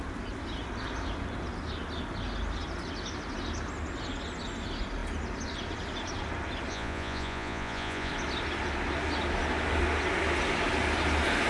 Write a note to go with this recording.
On this particular occasion, recording of the Dawn Chorus was further complicated (or maybe enhanced) by the rain.